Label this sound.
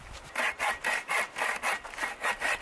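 saw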